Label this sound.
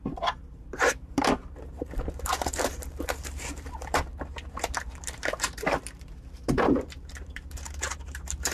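card packaging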